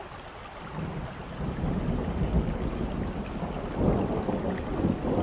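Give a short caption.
Steady rain with thunder rumbling low.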